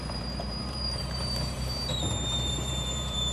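Mack MR garbage truck's diesel engine running under a rear-loader packer cycle, with a high-pitched steady squeal from the hydraulic packer mechanism that drops to a lower pitch about two seconds in.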